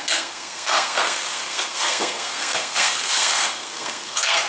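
Hands handling a small tripod ball head: a scattered series of short clicks and rustles, about six in all.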